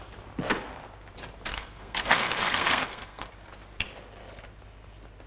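Handling noises: a few light knocks and rustles, then a louder rustle about two seconds in lasting most of a second, and a single sharp click about four seconds in.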